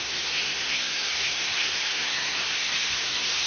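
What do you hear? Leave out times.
Outdoor ambience among sunny trees.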